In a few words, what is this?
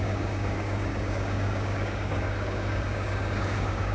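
truck engine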